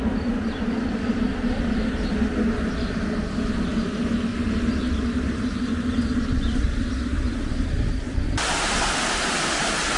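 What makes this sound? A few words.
stream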